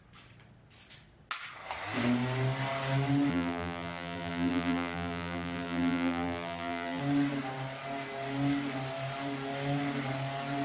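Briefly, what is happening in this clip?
Electric finishing sander with a dust bag running steadily as its pad is pushed across bare wood, a constant motor hum with a rasping hiss from the sandpaper.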